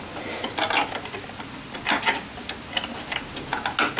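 A few scattered plastic clicks and taps as the battery cover is snapped back into the compartment of a Casio SE-C450 cash register. The sharpest clicks come about two seconds in and near the end.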